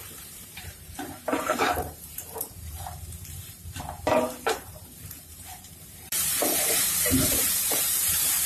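Wooden spatula stirring chopped spring onions in a non-stick kadhai, with a few soft scrapes and knocks. About two-thirds of the way through, a steady oil sizzle starts suddenly as the spring onions fry.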